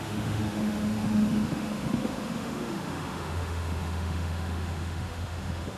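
A car engine idling with a steady low hum that shifts lower about halfway through, and a brief rushing noise near the end.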